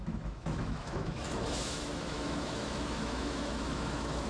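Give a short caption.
Dish-room noise in a commercial kitchen: a steady, loud rushing roar with a constant low hum, like dish machinery and running water.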